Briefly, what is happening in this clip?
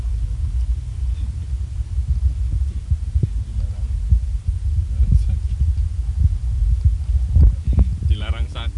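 Low, steady rumble inside a car's cabin as it drives over a rough gravel road, with a few sharp knocks from bumps in the road.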